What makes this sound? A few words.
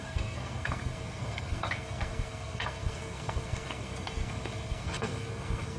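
wooden spatula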